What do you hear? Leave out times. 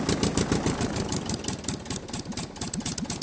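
Aircraft piston engine running steadily at a raised speed, with a fast, even stream of firing pulses.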